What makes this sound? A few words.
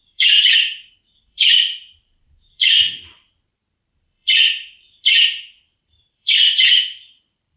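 budgerigar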